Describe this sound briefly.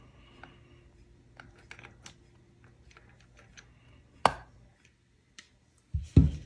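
Small clicks of a spring-loaded needle retainer being worked into the vacuum slide of a Yamaha Grizzly 660 carburetor with needle-nose pliers.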